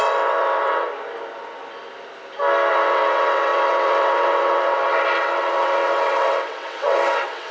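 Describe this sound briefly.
A rapid, steady crossing-bell ringing.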